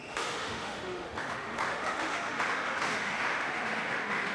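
Spectators in a sports hall applauding and cheering as a badminton rally ends, coming in suddenly just after a single sharp hit and growing louder about one and a half seconds in.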